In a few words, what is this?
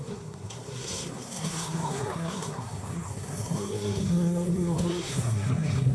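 car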